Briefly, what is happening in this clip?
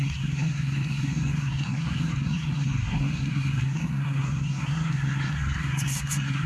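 Steady low drone of distant motor traffic, unbroken, with a couple of faint ticks.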